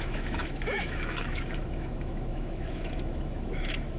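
A paper fountain-drink cup being handled and a straw pushed through its plastic lid, with a short squeak about a second in and light rustling and clicks, over the steady low hum of a car interior.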